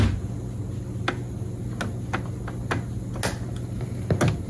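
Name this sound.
record changer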